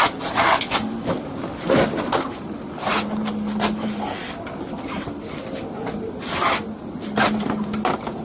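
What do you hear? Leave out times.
Hands handling fiber-optic cable and a plastic fiber termination box.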